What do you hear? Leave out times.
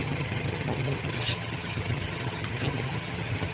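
Steady low hum in the background, with a few short spells of rustling and scraping as hands handle a glittery trim and press it against a box of bamboo skewers.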